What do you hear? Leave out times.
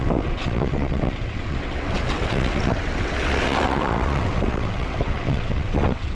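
Wind buffeting the microphone of a camera riding on a moving bicycle: a steady low rumble, with frequent small knocks and rattles from the bike on the road.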